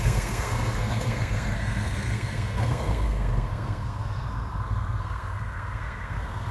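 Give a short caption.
Hemi V8 in a 1968 Dodge Dart with a five-speed manual, running at a steady low rumble.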